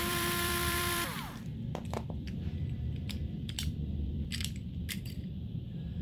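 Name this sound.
utility knife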